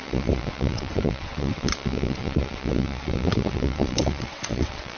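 Moving air buffeting the microphone in irregular low rumbling gusts, with a few faint light clicks.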